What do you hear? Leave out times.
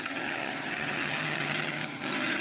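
Several modified racing quad engines at hard throttle as the quads launch from a standing start and race off, the engine notes shifting in pitch a couple of times along the way.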